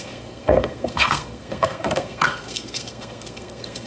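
A tomato peeler scraping the skin off a firm green tomato in a few short rasps, after a dull thump a little under a second in.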